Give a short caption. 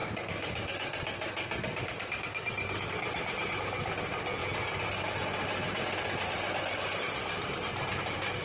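Heavy demolition machinery running, with rapid, even hammering.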